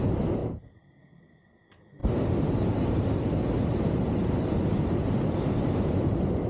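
Hot air balloon's propane burner firing: a short blast that cuts off under a second in, then a longer blast that starts suddenly about two seconds in and runs for about four and a half seconds.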